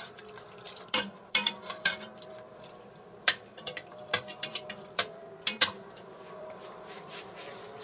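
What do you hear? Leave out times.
Metal spoon clinking and scraping against an enamelled pot while stirring and basting a chicken braise in sauce.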